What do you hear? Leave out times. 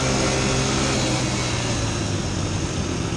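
Youth racing quad's engine running hard, heard from a camera mounted on the machine, its pitch rising and falling with the throttle through the straights and turns.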